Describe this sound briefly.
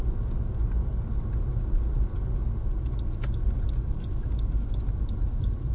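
Car driving, heard inside the cabin through a windshield-mounted dashcam: a steady low rumble of engine and tyre noise, with a few scattered faint clicks.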